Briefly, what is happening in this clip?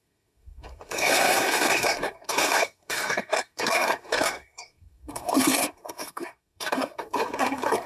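Dishes being washed by hand: water poured and splashing over metal pots, bowls and cups, with sharp clinks as they knock together.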